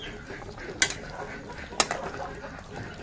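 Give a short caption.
A metal spatula clinks against the side of a metal cooking pan as it is moved through a finished fish curry.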